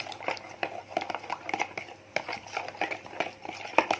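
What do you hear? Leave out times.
Metal spoon stirring and beating egg in a plastic bowl, a quick, uneven run of clicks and scrapes against the bowl.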